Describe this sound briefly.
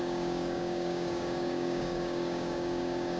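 Twin Yamaha 200 outboard motors running at speed, a steady engine note that shifts slightly in pitch a few times, over the rush of water from the wake.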